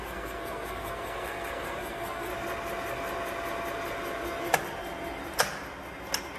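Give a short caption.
1980 Takisawa TSL-1000 D gear-head engine lathe running with a steady hum and a faint whine.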